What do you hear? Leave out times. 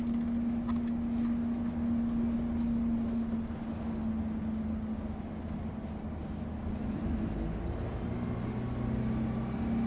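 Dennis Dart bus's diesel engine and Allison automatic gearbox heard from inside the saloon, working hard with a steady high drone.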